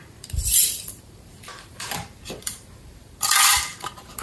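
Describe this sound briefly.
Hard plastic slime containers being handled close to the microphone: many short, sharp plastic clicks, taps and knocks at irregular intervals, some with a brief scrape.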